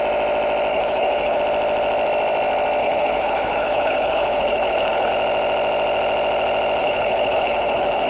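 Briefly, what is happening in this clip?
12 V mini piston air compressor running with a steady mechanical hum and vibration while pumping into a motorcycle tyre; it is early in the fill, with no pressure showing on its gauge yet.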